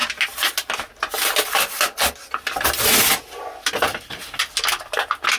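Plastic blister packaging crinkling and crackling as it is pulled and torn open by hand, a fast irregular run of sharp clicks and rustles.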